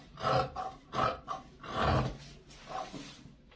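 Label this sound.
scissors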